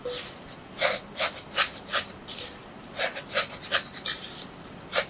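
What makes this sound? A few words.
spatula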